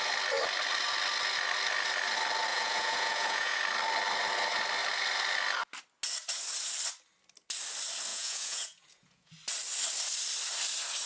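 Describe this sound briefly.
Milling machine spindle running with an end mill skimming the mill scale off two small mild steel blocks held together in the vise, taking a first cut to make a reference surface: a steady whine over cutting hiss.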